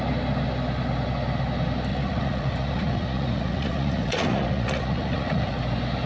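Hitachi hydraulic excavator's diesel engine running steadily while the machine digs. A few sharp knocks come through over the engine: two about four to four and a half seconds in, and one near the end.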